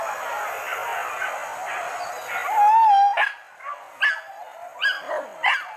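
Hunting dogs on a wild boar hunt baying: a tangle of many dogs yelping over one another, then a loud drawn-out whine about two and a half seconds in, followed by five sharp yelps in quick succession from one dog.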